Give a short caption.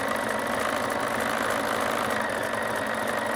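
Bernina 790 sewing machine running at a steady speed, sewing a long-and-short basting stitch along a hem.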